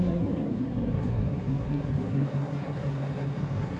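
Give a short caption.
Interior of an Ikarus 412.30A low-floor city bus under way.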